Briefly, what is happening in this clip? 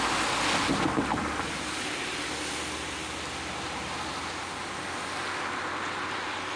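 Cars driving across a level crossing on a rain-soaked road, tyres hissing through the water.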